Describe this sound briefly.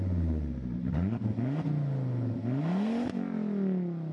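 Volvo V70 2.5T's turbocharged inline five-cylinder, breathing through a custom exhaust with a Wicked Flow Kamikaze 2.5" muffler and no resonator, idles steadily.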